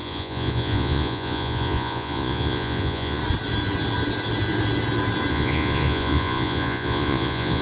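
Electric locomotive pulling a passenger train out of the station: a steady whine of several held tones over a low rumble, growing louder as it draws nearer.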